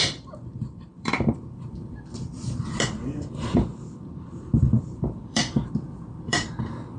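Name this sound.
kitchen utensils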